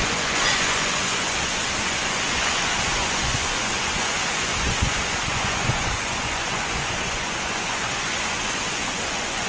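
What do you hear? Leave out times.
Heavy rain pouring steadily in a strong windstorm, with wind thrashing the trees. Occasional short low thumps of wind buffeting the microphone.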